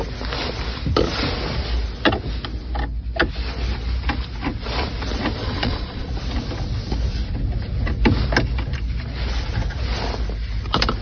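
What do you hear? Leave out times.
Plastic dashboard trim and a car radio being worked with a plastic pry tool and a metal removal rod: irregular clicks, taps and scrapes.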